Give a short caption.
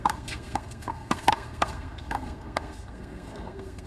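One-wall handball rally.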